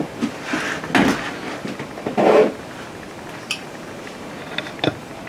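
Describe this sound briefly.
Steel palette knife working oil paint: light clicks and taps of the blade.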